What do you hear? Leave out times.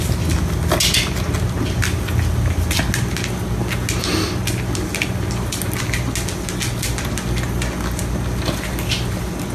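Kitten playing on a hardwood floor: scattered light taps and clicks of paws and claws on the boards.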